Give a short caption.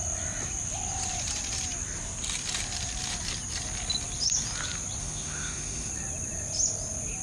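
Birds calling over a steady high-pitched insect drone.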